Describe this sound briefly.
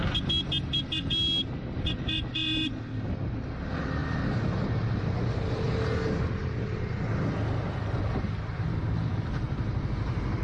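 Sport motorcycle running at road speed, heard from the rider's position with a steady rush of wind noise.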